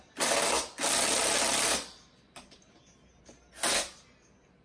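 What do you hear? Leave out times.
Cordless drill/driver driving screws to fasten a base onto a speaker cabinet.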